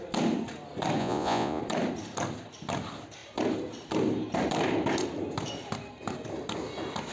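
Sharp taps and knocks, about a dozen at uneven intervals, as a tiling float is struck against freshly laid glass mosaic tiles to bed them into the adhesive.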